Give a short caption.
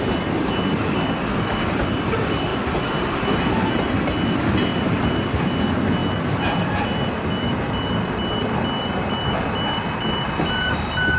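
Steam train (Queensland Rail C17 class locomotive 974 and its carriages) passing close by, wheels clattering rapidly over the rails.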